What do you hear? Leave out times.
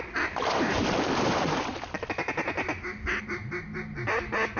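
A wooden duck call blown by a hunter in long runs of rapid quacking notes.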